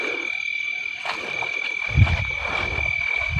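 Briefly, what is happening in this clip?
A steady night chorus of frogs calling, with a continuous high trill throughout. Irregular low thuds and rustles from walking and camera handling come and go underneath.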